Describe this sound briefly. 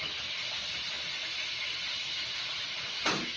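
Stovetop cooking on a gas stove.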